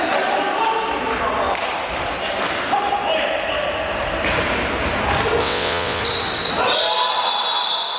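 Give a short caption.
Indoor hockey being played in a sports hall: repeated sharp knocks of sticks and ball striking, with players shouting, all echoing in the hall, and a few short high squeaks.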